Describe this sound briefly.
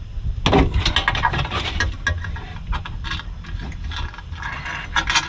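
Hand ratchet wrench clicking in short runs as a sway bar bracket bolt is turned.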